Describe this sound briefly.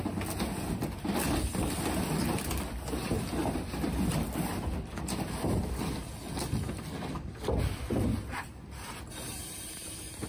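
Knocks, cracks and scrapes of a firefighter breaching and crawling through an oriented strand board (OSB) wall with a pick head axe, a few sharp hits scattered through.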